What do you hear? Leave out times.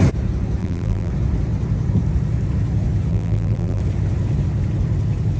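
Boat's engine running with a steady low drone under the rush of water and wind.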